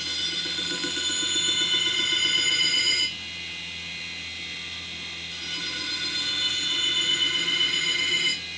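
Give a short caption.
Belt grinder running while a cast aluminium knife blade is pressed against the abrasive belt. The sound comes in several short passes that change suddenly.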